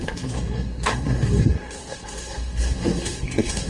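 Low steady background hum of a store aisle with a few light clicks and a muffled knock from handling plastic toy packaging and the camera.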